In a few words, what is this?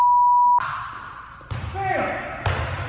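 bleep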